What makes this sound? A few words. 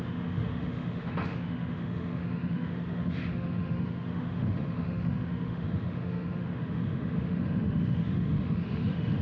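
boat engine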